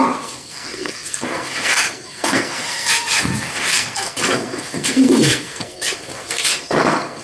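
Fairly quiet stretch of faint, indistinct voices, with scattered small clicks and rustles.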